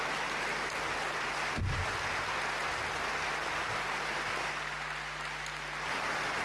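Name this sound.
applause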